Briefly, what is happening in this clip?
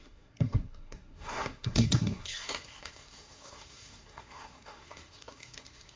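Trading cards and their packaging being handled: scratchy rustling and sliding.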